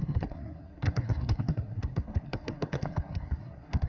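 Aerial firework shells bursting in a rapid finale barrage: an irregular string of sharp bangs, many overlapping, thickest from about a second in.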